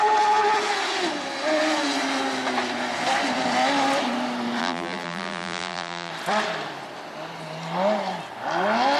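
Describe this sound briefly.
Small hillclimb race cars' engines revving hard through corners, one car after another. The engine note climbs and falls over and over as the throttle is opened and lifted.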